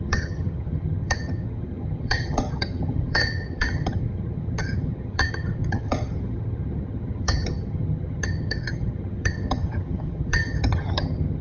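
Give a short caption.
Metal spoon clinking against white ceramic cups while stirring natto starter into cooked soybeans. The clinks are sharp and irregular, each with a brief ring, and some come in quick clusters.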